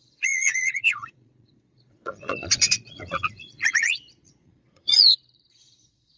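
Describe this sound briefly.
Oriental magpie-robin singing loud, varied whistled phrases that sweep and warble in pitch, with short pauses between them.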